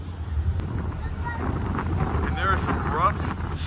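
Car ferry under way in choppy water: a steady low rumble of the vessel's engines mixed with wind buffeting the microphone.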